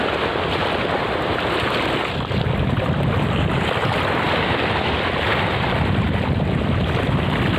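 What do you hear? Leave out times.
Steady rush of wind on the microphone mixed with choppy sea water lapping close by, rising and falling gently with no single event standing out.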